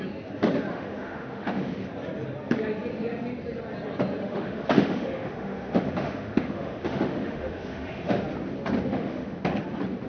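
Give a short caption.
Padel rally: the ball is struck back and forth with padel rackets, giving a dozen or so sharp pops at irregular intervals over background voices.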